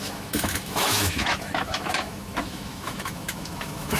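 Scattered light clicks and a brief rustle of hands working at the bench, ending with a louder clatter just before the end as a key is pressed on the Commodore C16's keyboard.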